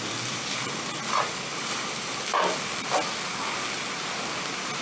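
Soy mince sizzling in a frying pan while it is stirred with a plastic spatula, a steady hiss as the water from the blended onion and garlic cooks off. A few short scrapes of the spatula against the pan, the loudest about halfway through.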